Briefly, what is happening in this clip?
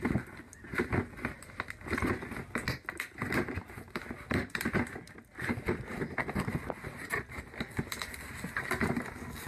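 A cardboard toy box being handled and opened by hand: irregular rustling and scraping of cardboard and packaging, with scattered sharp clicks.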